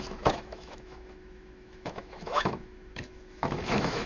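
Clear plastic box insert being handled: a few light clicks and taps of plastic, then rubbing and crinkling as the sheet slides against the box near the end.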